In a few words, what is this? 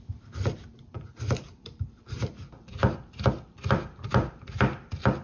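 knife chopping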